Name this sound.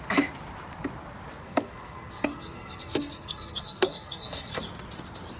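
footsteps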